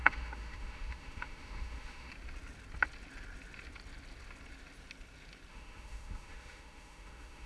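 Mountain bike rolling down a gravel dirt trail: a steady low rumble of tyres on dirt and wind on the helmet camera's microphone, with a few sharp clicks and rattles from the bike over stones, easing off toward the end.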